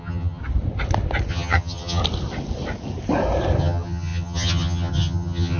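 Small dog close by, making a quick run of short clicking, puffing sounds through the middle, with a brief higher note near the end.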